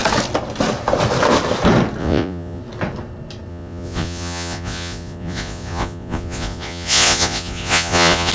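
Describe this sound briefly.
Trading-card pack wrappers crinkling and tearing as a hobby box of packs is handled and opened by hand, in irregular bursts.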